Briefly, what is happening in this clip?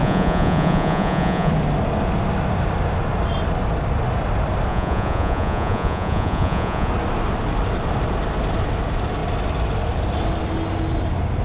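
Street traffic heard from a moving bike: a steady din of vehicle engines and road noise.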